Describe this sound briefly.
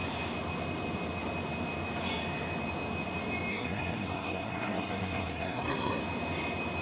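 Electric-hauled AC express passenger coaches rolling slowly through a station: a steady rumble of wheels on rail under a continuous thin squeal.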